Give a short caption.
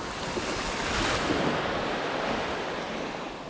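Small waves washing onto a sandy beach, with wind buffeting the microphone.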